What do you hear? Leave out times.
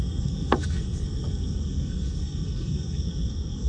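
A steady chorus of insects, a constant high-pitched drone that holds unchanged, over a low rumble of background noise.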